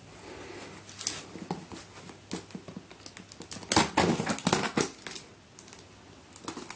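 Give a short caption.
Hands opening a taped cardboard box: tape tearing and cardboard flaps scraping and rustling in irregular bursts.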